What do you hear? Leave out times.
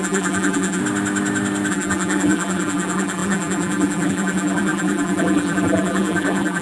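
Hytech CNC lathe starting its cycle: after a small click.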